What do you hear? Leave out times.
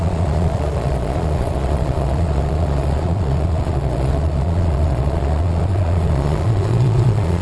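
Tecnam P2002 Sierra light aircraft's engine and propeller droning steadily in the cockpit at approach power.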